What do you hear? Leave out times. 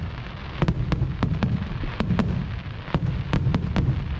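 Fireworks display: a dense, unbroken run of sharp cracks and bangs over a deep rumble of booms.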